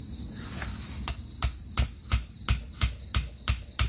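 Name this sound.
machete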